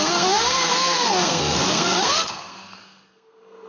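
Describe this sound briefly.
Handheld power tool cleaning the lifting groove of a large marine diesel piston crown, its motor whining with a hiss and its pitch wavering up and down as it is pressed into the work.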